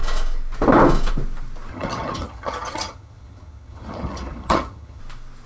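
Kitchen drawer being opened with rummaging and clatter, then a sharp knock about four seconds in as it is pushed shut.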